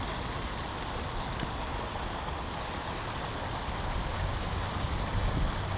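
Fountain water splashing steadily as a row of spouts pours into a stone basin. A low rumble grows louder in the second half.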